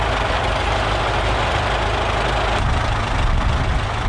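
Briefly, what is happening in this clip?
Vintage David Brown Cropmaster tractor engines running steadily at low revs as the tractors are driven slowly past, a continuous low engine drone.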